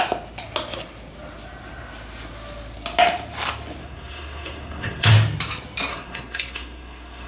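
Metal spoon clinking and knocking against dishes during cooking prep: a scattered series of light clicks, with one louder knock about five seconds in.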